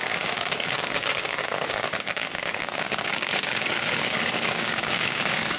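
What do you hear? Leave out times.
Ground firework set piece spraying showers of sparks.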